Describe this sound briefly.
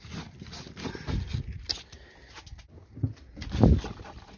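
Irregular low thumps and knocks, like objects being handled or moved.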